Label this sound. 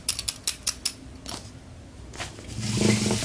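hand drill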